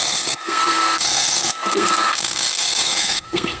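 Arc welding on a steel roll bar tube in three short bursts, each under a second long, with brief pauses between them: the welds being burned in to join the tubing.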